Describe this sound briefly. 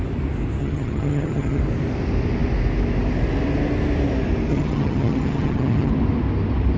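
Steady city traffic noise, a low rumble of passing cars and buses.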